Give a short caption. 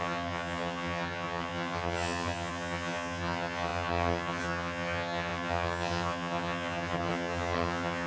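Interior of a Meitetsu electric train starting to pull slowly out of the platform: a steady low electrical hum from the train's equipment.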